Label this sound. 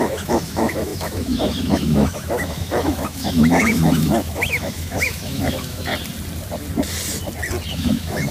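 pig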